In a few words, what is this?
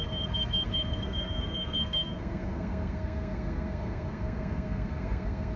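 bus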